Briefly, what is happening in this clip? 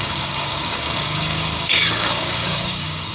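A metal spatula stirs thick coconut-milk curry in a large aluminium pan, giving about a dozen sharp, irregular clanks against the pan over a steady low rumble.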